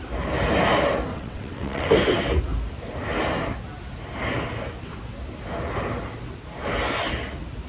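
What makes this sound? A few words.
breathing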